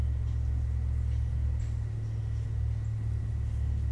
Glendale Ln, Beaufort, SC, USA - Back Porch By The Marsh
The back porch of a house which is situated right in front of some marsh land. Squirrels, songbirds, a woodpecker, and an owl are among the many sounds heard.
[Tascam DR-100mkiii & Primo EM-272 omni mics]
South Carolina, United States, 24 December